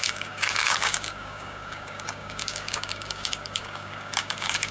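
Small clear plastic bag of diamond painting drills crinkling in the fingers, with light clicks of the resin drills shifting inside. Busiest in the first second, then quieter, then sporadic clicks again from about halfway.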